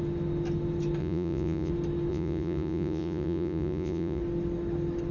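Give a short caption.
Airbus A320 cabin noise on the ground after landing: a steady hum of engines and airflow with a constant droning tone, and light clicks and rattles from the cabin as the jet rolls along the runway.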